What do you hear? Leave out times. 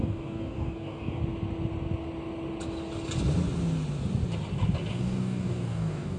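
Railway level crossing's first-generation electric warning bell ringing steadily.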